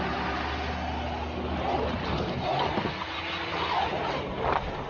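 Vehicle engine running steadily under load as a stuck two-wheel-drive SUV is pulled up a rocky trail on a tow strap, with its note shifting about three seconds in. A sharp knock comes near the end.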